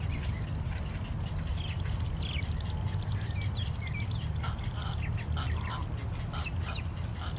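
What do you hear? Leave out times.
Birds calling at an egret and heron nesting rookery: many short squawks and chirps, scattered and overlapping, over a steady low rumble.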